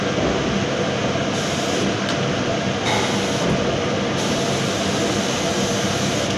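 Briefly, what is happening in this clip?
Steady rushing air of a paint spray booth as an electrostatic spray gun sprays water-based paint, with the hiss turning brighter for short spells several times.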